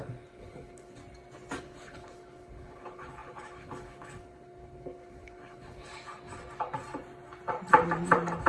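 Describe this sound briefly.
Hand tools working the edge of a walnut stool seat: scattered short scraping strokes and light knocks on the wood.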